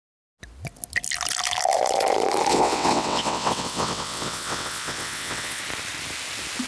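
Liquid pouring into a glass, starting about half a second in with a dense patter of small splashes and clicks, then trailing off into a fading hiss.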